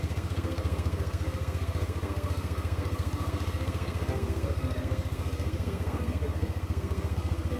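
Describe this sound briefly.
Boat engine running steadily, a fast even chugging as the wooden tour boat moves along the channel.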